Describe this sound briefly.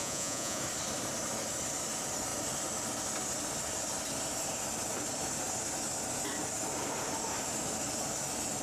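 Marinated steak sizzling loudly and steadily in its juices on a ridged cast-iron grill pan over a gas flame, over a steady roar.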